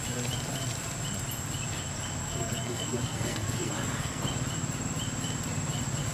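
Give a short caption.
Outdoor ambience.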